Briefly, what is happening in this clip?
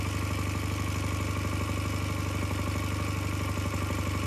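Stuart Turner WD 1 hp air-cooled flat-twin stationary engine running steadily at idle.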